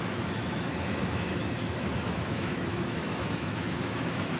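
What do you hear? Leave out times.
Double-stack intermodal freight train's container well cars rolling past on steel wheels: a steady, loud rolling rumble with wheel clatter over the rails.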